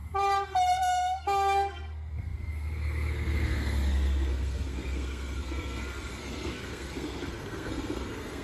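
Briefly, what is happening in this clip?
A train passes close at speed.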